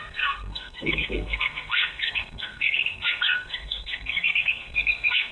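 Timbrado canaries chirping and singing faintly: a string of short, high notes, running into a quick trill about four and a half to five and a half seconds in.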